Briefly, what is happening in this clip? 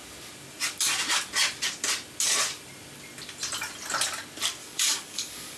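A spoon scraping and rubbing carrot pulp against a fine stainless steel mesh strainer, pressing the juice through.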